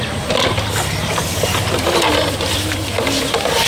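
Scattered sharp clicks and knocks from a plastic tub being handled and lifted, the loudest about half a second in, over a low steady hum.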